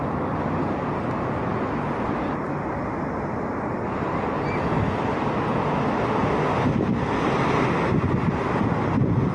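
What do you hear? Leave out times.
Steady road traffic noise of a line of cars driving past, with no siren.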